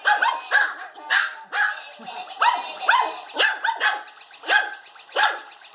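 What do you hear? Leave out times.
Yorkshire terrier puppies barking.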